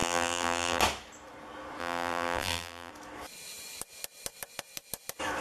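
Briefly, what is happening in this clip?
Hand tools working a scrap transformer: sharp metal clicks and scraping as its core is pried apart.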